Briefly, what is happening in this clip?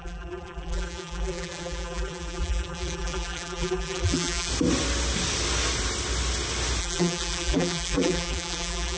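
Minced meat sizzling and frying in a stainless steel pan.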